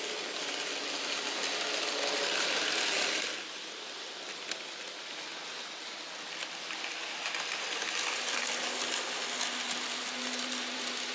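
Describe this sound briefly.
N-scale model trains running on the layout track: a steady rattling hiss of small wheels on rail over the faint whine of the locomotives' electric motors.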